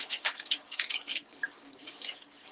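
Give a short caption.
Clothes iron sliding back and forth over parchment paper laid on a printed sheet: an irregular dry rustling scrape of the iron's soleplate on the paper.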